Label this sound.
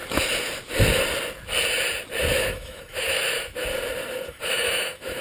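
breathing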